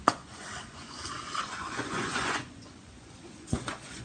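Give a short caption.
Handling noise as cut-out story figures and a scenery backdrop are pulled from the slots of a wooden storytelling board.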